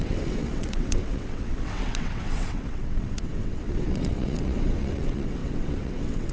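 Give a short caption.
Wind rushing over an action camera's microphone in paraglider flight: a steady, loud low rumble of buffeting airflow.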